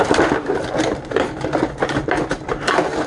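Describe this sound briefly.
Stiff clear plastic blister packaging crackling and clicking as it is handled, with small knocks as metal-cased C/D battery adapters are taken out and set down on a countertop.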